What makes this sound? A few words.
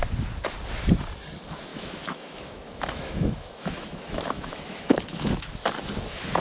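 footsteps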